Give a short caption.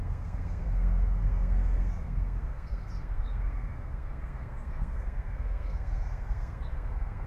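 Outdoor ambience: a steady low rumble and hiss, with faint short bird chirps now and then.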